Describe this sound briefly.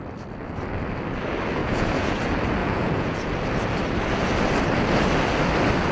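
RC airplane in flight heard through its onboard keychain camera: a steady high-pitched whine.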